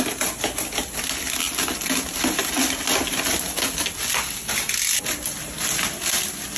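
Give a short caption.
Plastic bubble wrap crinkling and crackling as it is handled and trimmed with a blade and scissors.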